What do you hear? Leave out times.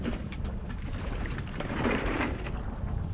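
Wind buffeting the microphone with a steady low rumble.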